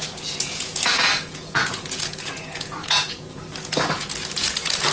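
A plastic packet of Fruit Gums being handled and torn at, giving four or five brief sharp crackles and clatters, the loudest about a second in.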